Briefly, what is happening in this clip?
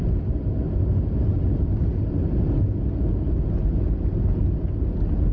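Boeing 737-400's CFM56-3 engines running in reverse thrust during the landing roll, heard inside the cabin as a loud, steady low rumble together with the rumble of the wheels on the runway.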